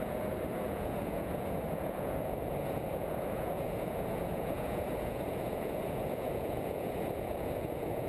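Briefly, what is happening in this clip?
Loud, steady wind rushing over the camera's microphone during a paraglider flight, with a faint tone that wavers slowly up and down in pitch.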